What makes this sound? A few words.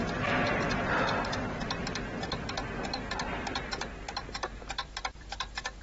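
clock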